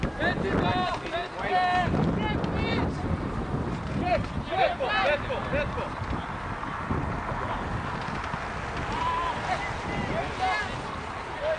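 Scattered voices calling out across an open football pitch, mixed with wind rumbling on the microphone.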